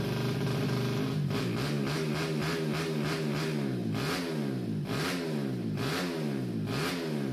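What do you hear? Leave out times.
Modified Honda Revo Absolute's single-cylinder four-stroke engine, bored out to 150cc with a PWK 28 carburettor, revved hard in repeated throttle blips.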